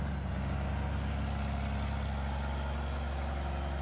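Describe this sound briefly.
Heavy diesel engine of earthmoving machinery working under load.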